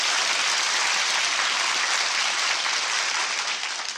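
Studio audience applauding, a dense steady clapping that thins out near the end.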